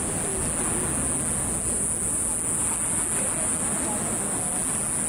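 Evening outdoor ambience: a steady, high-pitched insect drone over a low background hiss, with faint distant voices.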